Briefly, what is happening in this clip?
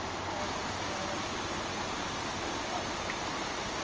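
Waterfall rushing steadily, a loud, even hiss of falling water that does not change.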